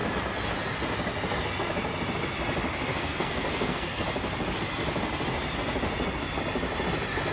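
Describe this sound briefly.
JR Freight EF210 electric locomotive and its long container freight train passing.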